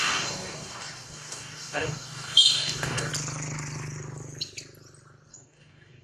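A macaque's brief, high squeal about two and a half seconds in, over rustling and scuffing close to the microphone and a low steady hum.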